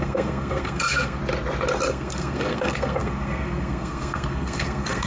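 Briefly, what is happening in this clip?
Small handling sounds of a large paper soda cup with a straw and food packaging being moved on a table: a few sharp clicks and knocks.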